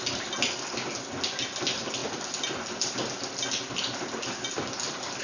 Largentière, France - Mining rain
In an underground silver mine, a tunel ambiance with mining rain.